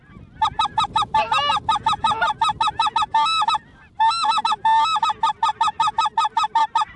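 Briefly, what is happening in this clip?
Geese honking in quick repeated calls.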